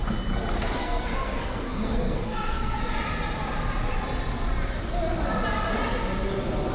Daan Park Station, Taipei City - In the station lobby
In the station lobby